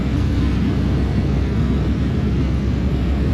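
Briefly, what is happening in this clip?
Harbour ferry's engines droning steadily under way, with the rush of water from the churning wake behind the stern.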